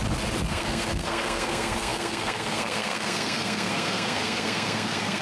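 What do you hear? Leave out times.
Sikorsky VH-3 Sea King (Marine One) helicopter running on the ground, with a steady turbine whine and rotor noise.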